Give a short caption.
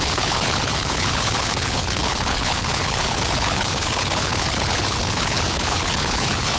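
Harsh noise wall: a loud, dense, unchanging wall of distorted static filling the whole range from deep rumble to high hiss, with no rhythm, tone or variation.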